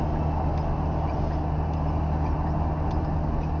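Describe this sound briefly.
Square-body VW Gol's 1.6 CHT four-cylinder engine cruising steadily at highway speed, heard from inside the cabin as a constant low hum mixed with tyre and road noise on a wet road.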